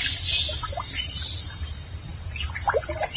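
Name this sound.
wading water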